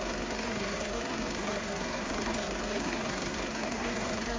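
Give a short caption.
Film projector running steadily.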